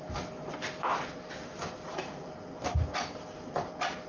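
Kitchen knife cutting shredded lettuce and knocking on a cutting board: a few separate, irregular knocks, the loudest about a second in and a cluster near the end.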